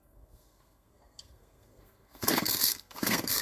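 Husqvarna 236 X-Torq two-stroke chainsaw being pull-started: three quick rips of the starter cord, the first about two seconds in, without the engine catching.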